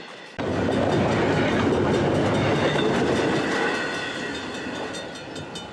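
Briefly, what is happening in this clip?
Double-stack container cars of a long intermodal freight train rolling past close by, wheels clicking over the rail joints.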